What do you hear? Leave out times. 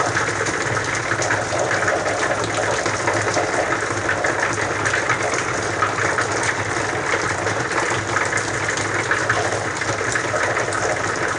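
Steady rain falling, a dense even hiss of drops.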